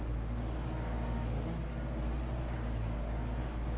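Ursus 914 tractor's diesel engine running steadily under load at about 1700 rpm while pulling a disc harrow, heard from inside the cab.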